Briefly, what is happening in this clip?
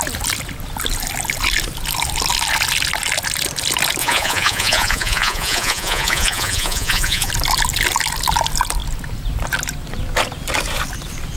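Water trickling and splashing onto a gutted stingray as it is rinsed, with wet squelching as the innards are handled.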